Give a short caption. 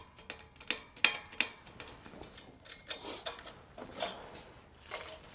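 20-ton hydraulic bottle jack on a shop press being pumped by its handle.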